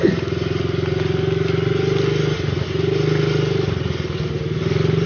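Pit bike engine running at low speed while riding slowly, a steady hum that rises and dips a little in pitch.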